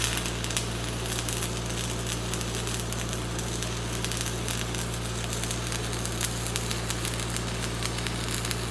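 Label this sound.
welding arc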